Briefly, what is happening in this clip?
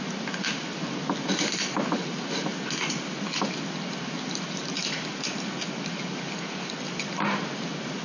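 Scattered faint clicks and crunches from a toy poodle chewing a raw duck foot and moving about on a tiled floor.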